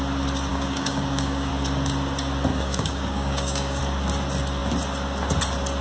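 Old English Sheepdogs' claws clicking irregularly on a hard floor as an adult and a puppy play and scuffle, over a steady low hum.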